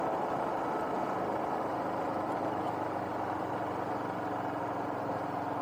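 Motorcycle engine running steadily at an even pace while riding along a dirt track, under a haze of road and wind noise.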